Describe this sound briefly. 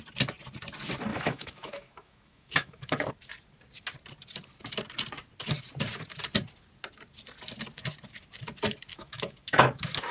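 Irregular small metal clicks, scrapes and rattles as the sheet-metal parts of an electric barbecue are taken apart by hand and with a screwdriver: the heating element lifted out, screws worked at the gear plate, and the gear plate with its motor pulled free.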